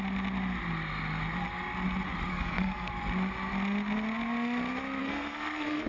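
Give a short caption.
Kawasaki ZX-10R inline-four race bike on the track, heard onboard over wind rush.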